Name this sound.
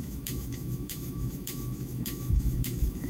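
screwdriver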